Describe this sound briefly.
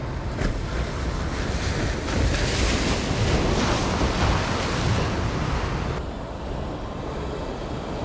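Ocean surf washing in and breaking against jetty rocks, with wind buffeting the microphone.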